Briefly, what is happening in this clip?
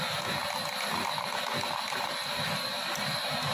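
A small machine running steadily, with a constant high whine over a dense rattling noise and an uneven low rumble.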